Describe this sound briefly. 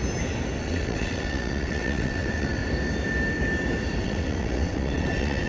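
Freight train cars rolling past, with steady wheel noise and thin squealing from the wheels.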